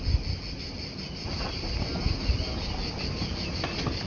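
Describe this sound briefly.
Steady chorus of summer insects chirping in a high, slightly pulsing drone.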